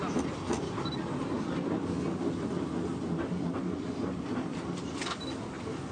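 Fløibanen funicular car running downhill on its rails, heard from inside the car: a steady low rumble with a few faint clicks.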